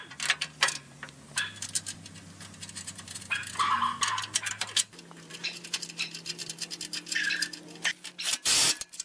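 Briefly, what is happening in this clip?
Metal clinks and clanks as a steel chain-anchor bracket and its bolts are handled and fitted against a sawmill's steel bed.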